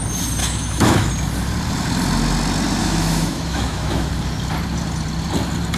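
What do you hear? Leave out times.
Mack MR side-loader garbage truck's diesel engine running as the truck creeps up the street and stops at the carts, growing louder as it comes closer. Several sharp air-brake hisses and knocks are heard along the way.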